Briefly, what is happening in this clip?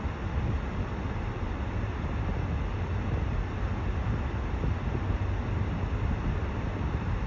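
Steady road noise heard inside a moving car's cabin: tyres rolling over a snow-covered road with the engine running, an even deep rumble with a hiss on top.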